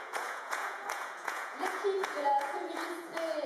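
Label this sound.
audience clapping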